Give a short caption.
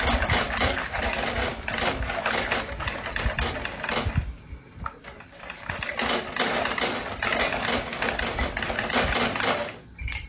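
A wire whisk rattling fast against the sides of a stainless steel saucepan, beating egg yolks into hot cream quickly so they don't curdle. It runs in long stretches.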